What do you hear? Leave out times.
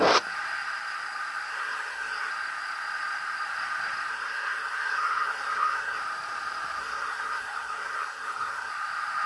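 Wind rushing over the microphone of a paraglider pilot in flight.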